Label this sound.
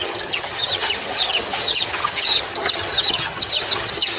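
chick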